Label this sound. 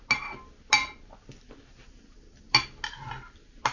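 spoon and bowl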